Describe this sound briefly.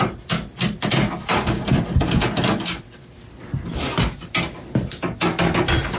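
A screwdriver working a screw in a desktop PC's steel chassis, along with hands handling the case's metal and plastic parts: scattered clicks, scrapes and knocks at irregular intervals.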